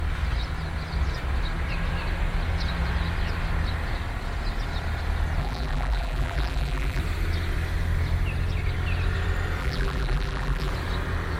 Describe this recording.
Early morning street, Traffic sound, birds sound, Binaural recordings, Sony PCM D100+ Soundman OKM II